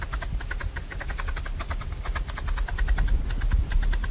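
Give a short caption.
Felting needle jabbed quickly and repeatedly through wool into a foam mat.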